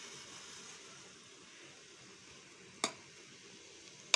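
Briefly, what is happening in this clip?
A ladle turning over cooked chicken biryani rice in a pot.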